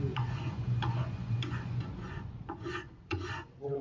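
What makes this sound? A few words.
hand file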